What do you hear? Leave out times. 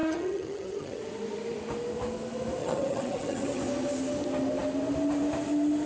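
Meitetsu Panorama Super limited express train pulling out of the station. Its motors whine in two tones that climb steadily as it gathers speed.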